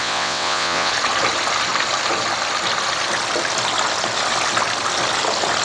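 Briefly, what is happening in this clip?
Turmeric gravy with fish heads bubbling steadily in a wok on the boil, with a few light knocks and scrapes of a wooden spatula stirring it.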